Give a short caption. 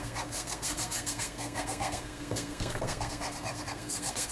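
Coloured pencil scratching on paper in quick shading strokes. The strokes are faint and come in short runs with brief pauses between them.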